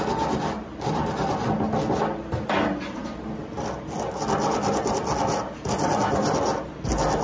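Steel wire brush scrubbing rust off the metal end of an old bicycle pump's plunger rod, rasping in runs of strokes with brief pauses, and one sharp knock about two and a half seconds in.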